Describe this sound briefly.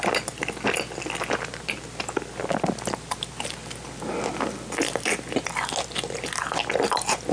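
Close-miked chewing and biting of butter-fried daifuku mochi, sticky rice cake with a browned fried crust, making dense wet mouth clicks throughout.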